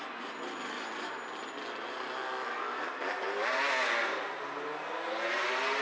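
Road traffic: car engines running and speeding up, their pitch rising and falling, with two louder swells of passing vehicles about four and six seconds in.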